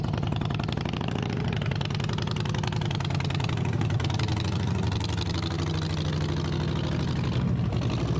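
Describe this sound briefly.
2007 Harley-Davidson Dyna Street Bob's Twin Cam 96 V-twin running through Vance & Hines Short Shots exhaust as the bike is ridden in slow loops, the engine note rising and falling in pitch over and over with the throttle.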